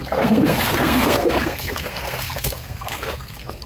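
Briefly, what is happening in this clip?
Water splashing and sloshing in a shallow stream as hands work in it, in irregular bursts.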